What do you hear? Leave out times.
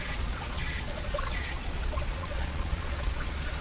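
Small mountain stream trickling over rocks, a steady water sound with scattered drips.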